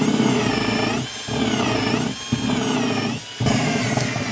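Power drill with a large bit boring down through the fibreglass top skin and wooden core of a boat's cockpit sole. The motor whine rises and falls in pitch as the trigger is eased, dipping briefly about once a second.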